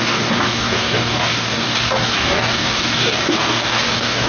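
Food sizzling on a flat-top griddle, with a metal spatula scraping and tapping against the hot plate several times. A steady low hum runs underneath.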